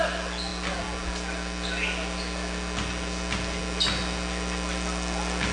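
Steady electrical mains hum, with a faint crowd murmur in a gymnasium and a few faint scattered knocks.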